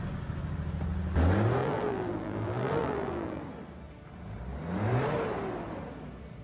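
Toyota 1HD-FTE 4.2-litre six-cylinder turbo-diesel, newly swapped into a Land Cruiser and on its first runs, idling steadily and then revved in about three short blips, its pitch rising and falling each time.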